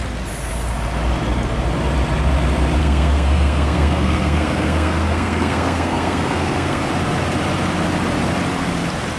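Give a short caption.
Heavy diesel trucks passing on a rain-soaked road: a Hino 500 container truck's engine drones low as it pulls past, over steady hiss from rain and tyres on wet asphalt.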